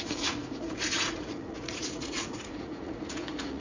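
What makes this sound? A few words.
water tap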